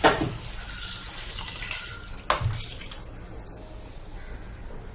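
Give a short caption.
Metal utensils clinking against a steel cooking pot: several sharp, separate clinks.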